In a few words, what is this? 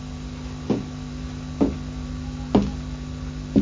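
ticking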